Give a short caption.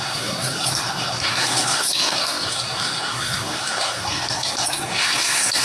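Bottle gourd and gram-flour pakora batter sizzling in hot oil in an iron kadhai, a steady hiss with sharp crackles and pops. The hiss surges louder a few times, as when fresh batter is dropped into the oil.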